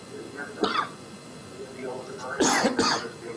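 A person coughing: one short cough about a second in, then two louder coughs close together near the three-second mark, over faint speech.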